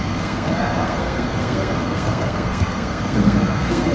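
Steady whir and hiss of a running air-cooled 300 W pulse laser cleaning machine's cooling fans, with the laser not firing.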